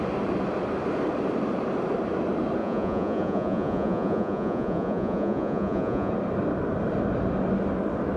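Alstom Citadis 402 tram running past on street track: a steady, even running noise of wheels on rail and traction gear.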